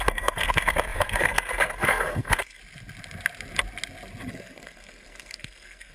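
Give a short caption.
Underwater sound picked up through a GoPro housing: a steady watery hiss with scattered clicks, broken by bursts of bubbling from a diver's exhaled breath.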